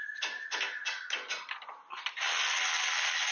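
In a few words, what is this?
power tool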